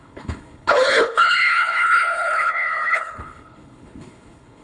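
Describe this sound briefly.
A man laughing hard in rapid bursts.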